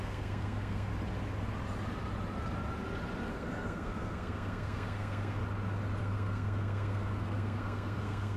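Steady city traffic ambience: a continuous low hum and rumble of distant traffic, with a faint high tone slowly rising and falling in pitch.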